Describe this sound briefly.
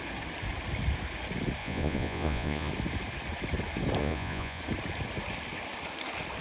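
Shallow stream rushing steadily over rapids.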